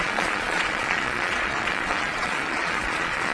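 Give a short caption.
Large arena crowd applauding steadily.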